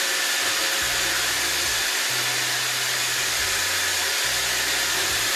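iRobot Roomba 605 robot vacuum running in spot-cleaning mode: the steady whir of its suction fan and brushes, under a low hum that shifts in pitch every second or so as it drives its widening spiral.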